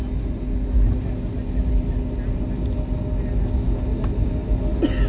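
Steady low rumble of a jet airliner's engines, with a constant hum through it. A short burst of noise comes about five seconds in.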